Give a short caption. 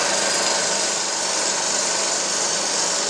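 A steady mechanical whirr and hiss.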